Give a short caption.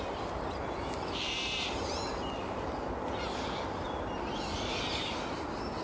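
Wild birds calling from the trees.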